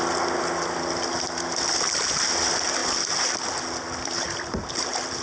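Rushing creek water over a shallow riffle as a sea kayak runs through it, with irregular splashes of water against the hull and paddle, louder about one and a half seconds in.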